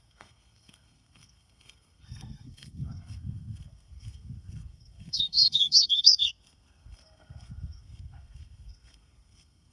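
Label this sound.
finch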